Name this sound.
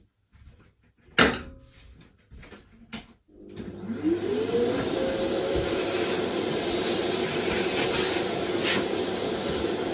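vacuum cleaner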